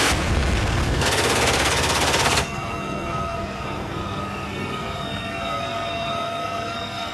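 Helicopter door-mounted machine gun firing rapid bursts: one ends just after the start, and a second runs about a second and a half. After that the UH-1Y Venom's cabin noise carries on, a steady rush with a few whining tones.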